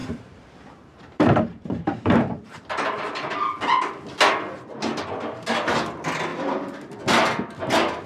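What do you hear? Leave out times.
Heavy wooden crate being shoved and handled on a truck bed.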